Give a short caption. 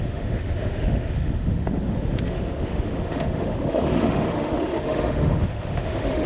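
Wind buffeting a moving camera's microphone during a downhill run on snow.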